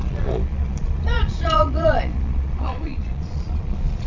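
Steady low rumble of a moving passenger train, heard from inside the coach. A voice speaks briefly over it from about a second in to the middle.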